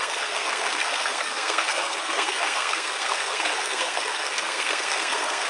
Diktarai, Lithuania, river Laimutis
Ambisonic recording at river Laimutis, near Buivydai mound